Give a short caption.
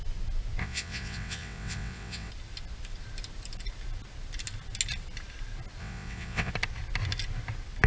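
Knocks, clinks and scrapes of rope-access gear (metal hardware, rope and harness) handled close to a head-mounted camera.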